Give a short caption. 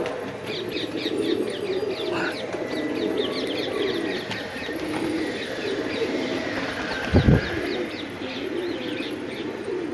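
A flock of domestic pigeons cooing nonstop, many calls overlapping.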